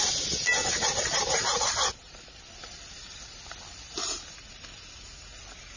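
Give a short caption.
Red masala frying in a metal kadai over a wood fire.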